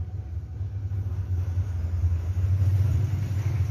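A loud, steady low rumble with nothing else standing out over it.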